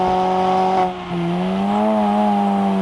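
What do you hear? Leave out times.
Racing Mini's engine heard from inside the cabin, working hard around a circuit lap.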